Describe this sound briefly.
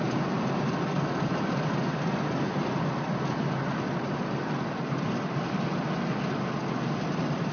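Road and engine noise inside a moving car's cabin.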